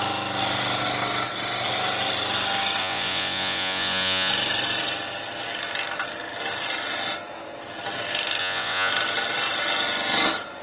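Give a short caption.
Turning gouge cutting a spinning golden cypress (Cupressus macrocarpa) spindle on a Record Power Coronet Herald wood lathe.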